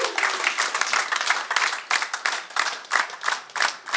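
Audience applauding. The clapping settles into an even beat of about three claps a second from about halfway through.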